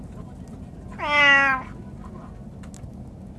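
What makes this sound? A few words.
cat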